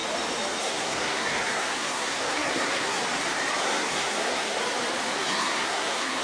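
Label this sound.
waterfall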